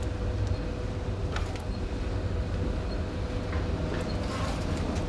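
Briquette production-line machinery running steadily: a low hum with a held mid-pitched tone and a few faint clicks.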